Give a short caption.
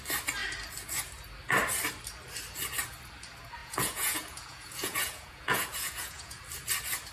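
A large kitchen knife slicing raw pork belly on a wooden cutting board: irregular soft slicing strokes and light taps of the blade on the wood, with a few sharper knocks.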